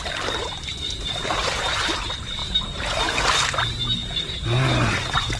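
Water trickling and splashing off a wet mesh fish trap as it is handled over swamp water, in several short bursts. A thin steady high tone runs underneath.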